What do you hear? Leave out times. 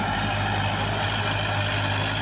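Diesel engine of a Kubota tractor running steadily under load while pulling a disc plough, growing louder as the tractor draws near.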